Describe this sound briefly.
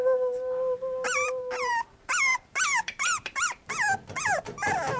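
Young puppy, about four and a half weeks old, whimpering.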